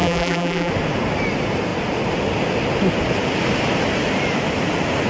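Ocean surf breaking and washing up on a sandy beach, a steady rushing wash of waves, with some wind noise on the microphone.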